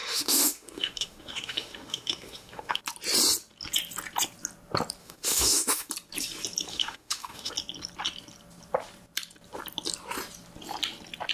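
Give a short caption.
Close-miked eating of creamy pasta: chewing and wet mouth sounds, with irregular short clicks from a metal fork and wooden spoon against the pasta bowl.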